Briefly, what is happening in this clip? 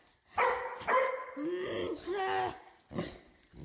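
Small dog barking and growling in repeated short bursts while play-fighting with a person's hand.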